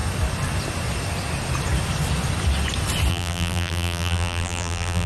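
Outdoor background of wind rumbling on the microphone, with a few faint high chirps and small clicks.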